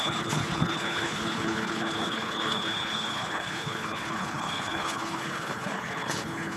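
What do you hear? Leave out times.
Electric brushless motor and propeller of a 1700 mm FMS Corsair RC warbird in flight: a steady propeller hum with a thin high motor whine.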